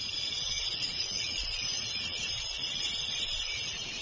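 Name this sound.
insects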